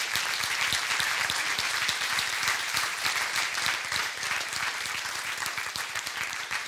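Audience applauding: many hands clapping together, starting suddenly at the close of a talk and keeping up steadily before tailing off near the end.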